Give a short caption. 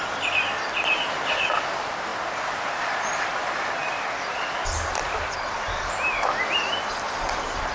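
Birds calling: groups of quick, high chirps and runs of lower repeated notes, over a steady background hiss. Now and then a soft snap or rustle of herb stems is heard as leaves are picked off by hand.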